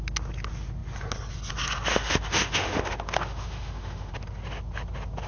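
A 2006 Mustang GT's 4.6-litre V8 running at low revs through a Pypes off-road X-pipe and Magnaflow axle-back mufflers, a steady low rumble heard inside the car's cabin. Over it come clicks and a cluster of scraping knocks from the camera being handled, loudest about two seconds in.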